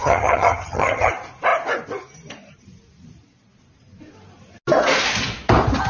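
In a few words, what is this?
dog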